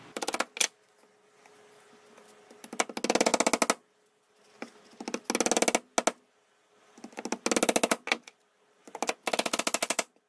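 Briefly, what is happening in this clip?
Felo tack claw prying thumbtacks and small tacks out of a wooden board: scattered sharp clicks and light taps as each tack pops free, over a faint steady hum.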